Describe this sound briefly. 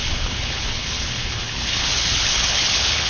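Ground beef patties sizzling in olive oil on a hot Cuisinart 360 griddle.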